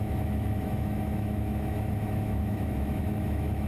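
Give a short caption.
Aeroprakt ultralight's piston engine and propeller droning steadily at cruise power, heard from inside the cockpit.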